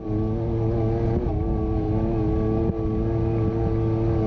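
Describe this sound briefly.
ATV engine running at a steady cruising pitch with small wobbles, over a heavy low rumble.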